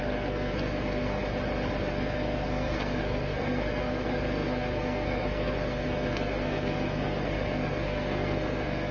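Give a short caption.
A large vehicle engine idling steadily, its speed unchanging.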